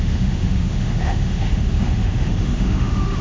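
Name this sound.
car interior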